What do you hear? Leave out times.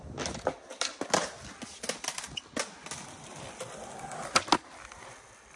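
Skateboard on concrete: wheels rolling with repeated clacks and knocks of the board.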